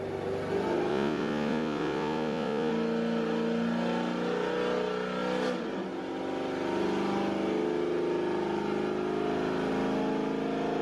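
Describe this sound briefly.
Cammed, supercharged LT4 V8 of a C7 Corvette Z06 running on a chassis dyno: held at a steady engine speed for a long stretch.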